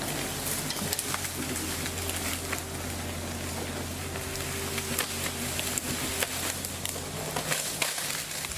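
An engine idling with a steady low hum, with crackling footsteps and snapping twigs on dry leaf litter.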